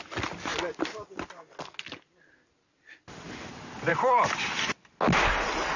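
Mortar round exploding nearby: a sudden loud blast about five seconds in, its rumble dying away over the next two seconds. Before it come clattering handling noise and muffled voices on the phone's microphone, a short gap, and a brief shout.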